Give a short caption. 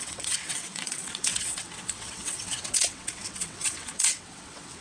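Plastic clicks, ticks and snaps of a Transformers Bumblebee action figure's ratchet joints and panels being worked by hand, irregular with short gaps.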